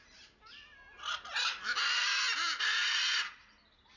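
Macaw parrot calling: soft chattering calls, then loud raspy screeches from about a second in that go on for about two seconds, dropping back to softer calls near the end.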